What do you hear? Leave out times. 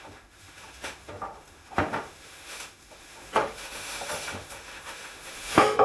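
Irregular knocks, scrapes and shuffling as a carpenter handles a length of door-lining timber on a folding workbench and moves about it.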